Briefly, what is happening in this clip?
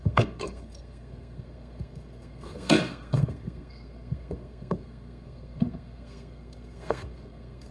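Kitchen knife chopping a peeled potato on a wooden cutting board.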